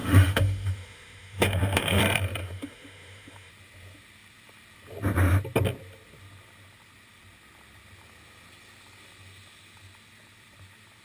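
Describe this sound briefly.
Steady, muffled low rumble of a bicycle riding on wet city pavement in traffic.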